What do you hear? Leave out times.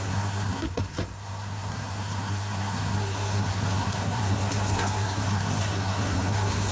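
Bitter melon, egg and tomato sizzling in a stainless steel pot while being stirred with a wooden spatula, over a steady low hum.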